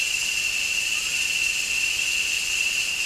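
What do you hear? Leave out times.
Tropical forest insects keeping up an unbroken high-pitched drone.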